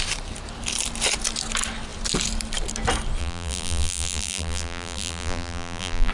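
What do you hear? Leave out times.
Kitchen knife peeling raw onions: dry, papery onion skin tearing and crackling as it is pulled away, with short scrapes and cuts of the blade, many quick strokes in a row.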